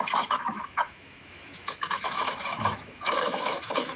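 Rapid clicking and rattling close to the microphone in three short bursts, at the start, near the middle and near the end.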